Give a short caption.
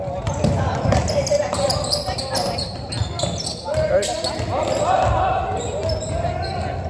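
Basketball game in a gym: a ball bouncing on the hardwood court amid indistinct shouts and chatter from players and spectators, echoing in the large hall.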